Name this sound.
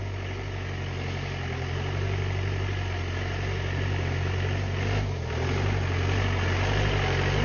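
car engine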